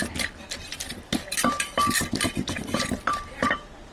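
Wooden pestle knocking in a clay mortar and a metal spoon clinking and scraping against its sides as chillies and dressing for papaya salad are pounded and mixed. There are irregular knocks, several with a short ringing clink, and they stop shortly before the end.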